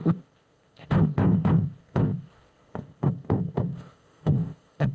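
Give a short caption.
A series of knocks and taps on wood.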